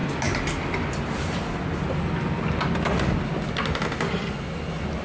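A door being handled and opened: a few short clicks and knocks, the loudest about two and a half seconds in, over a steady low hum.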